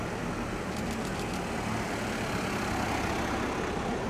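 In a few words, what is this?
traffic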